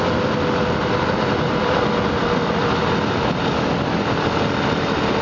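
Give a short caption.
Dual sport motorcycle's single-cylinder engine running at steady cruising revs, with wind rushing over the helmet-mounted microphone.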